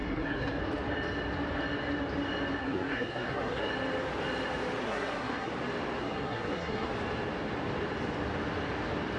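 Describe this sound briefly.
Amtrak Acela Express trainset pulling in alongside the platform and slowing toward a stop, its cars passing close by. Steady high whining tones sit over the continuous noise of the wheels on the rails.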